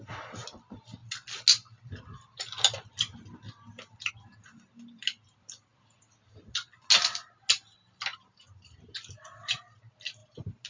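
A metal spoon scraping and clicking against scallop shells while eating grilled scallops on the half shell, in irregular sharp clicks with a few short scrapes.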